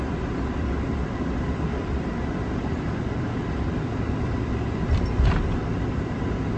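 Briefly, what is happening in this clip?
Steady low rumble of a coach bus's engine and road noise heard inside the passenger cabin while driving.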